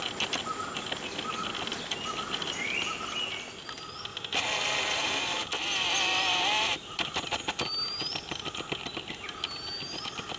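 Birds calling with short, repeated rising whistled notes over a steady insect buzz and scattered clicks. In the middle comes a louder rushing noise that lasts about two and a half seconds.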